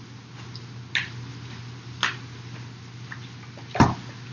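Tarot cards being shuffled and handled: a few scattered soft snaps and flicks of the cards, the two loudest near the end, over a faint steady low hum.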